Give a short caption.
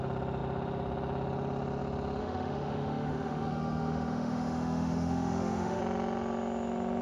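Pro street diesel pickup truck's engine holding a steady high idle while hooked to the pulling sled.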